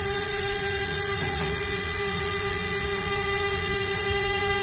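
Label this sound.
CNC spindle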